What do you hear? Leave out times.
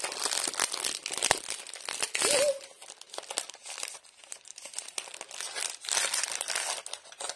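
Stiff plastic dust cover of a diamond-painting kit crinkling and rustling as it is handled and opened.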